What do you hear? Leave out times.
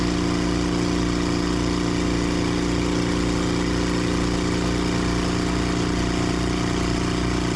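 Timber Harvester bandsaw mill's gas engine running steadily at an even pitch.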